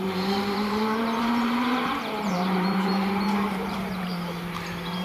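Honda Civic Type R rally car engine accelerating hard, its note climbing steadily, then dropping at a gear change about two seconds in and pulling on at a steadier pitch.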